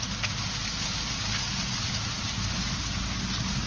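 Freezing rain and ice pellets falling, a steady pattering hiss with a few faint ticks, over a steady low rumble.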